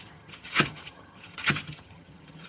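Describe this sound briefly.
Knife chopping leafy greens on a wooden cutting board: sharp, irregular knocks in uneven runs.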